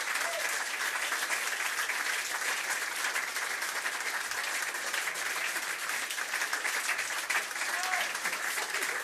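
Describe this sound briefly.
Live audience applauding steadily.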